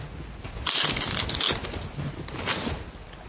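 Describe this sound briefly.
Dry onion skin being cut and peeled off with a knife.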